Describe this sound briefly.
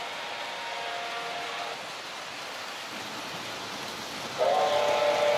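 Model trains running on a layout, with a steady hiss under a toy train whistle.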